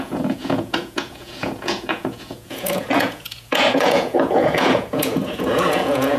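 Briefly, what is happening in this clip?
A power drill runs in several bursts, driving a countersink bit into plywood, with its pitch rising as it speeds up.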